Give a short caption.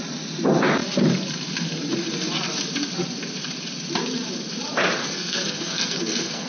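Rainbow trout fillets sizzling as they fry in butter in a stainless steel frying pan, with a metal spatula scraping and clicking against the pan as they are stirred and turned.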